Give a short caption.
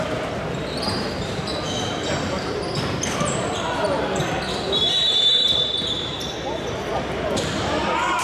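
A basketball being dribbled on a hardwood gym floor, with indistinct voices of players and onlookers calling out in a large echoing gym.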